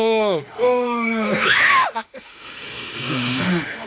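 A voice holding long, drawn-out wordless notes, twice, each ending in a falling slide; then, from about halfway, a steady hiss with a low voice underneath.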